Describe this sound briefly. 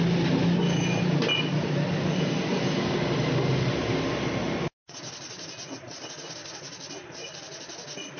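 Hand wire brush scraping over a rusty steel motorcycle wheel hub, with scattered metal clinks as the hub and brake plate are handled.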